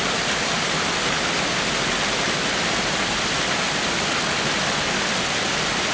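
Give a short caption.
Waterfall, water pouring over shale ledges in a steady, even rush.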